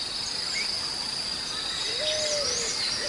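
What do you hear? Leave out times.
Night-time outdoor ambience: a steady high-pitched insect drone.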